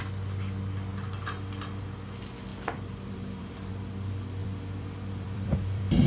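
Propane furnace burner running with a steady low hum and a couple of faint clicks. Near the end it suddenly becomes much louder, a heavy rumble that carries on.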